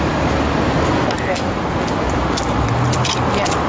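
Road traffic noise on a busy street as an SUV drives away, with indistinct voices underneath and a few light clicks in the second half.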